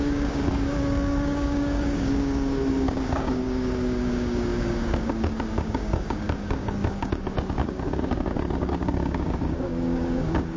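Sport motorcycle engine running under way, seen from the rider's seat. Its note sinks slowly as the bike eases off, then comes a run of rapid exhaust crackles, and near the end the pitch drops to a lower note as it slows for traffic.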